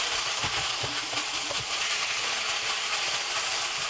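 Broccoli leaves, onions and peppers sautéing in a pan: a soft, steady sizzle with rustling, scraping and irregular light knocks as a wooden spoon stirs and tosses the leaves.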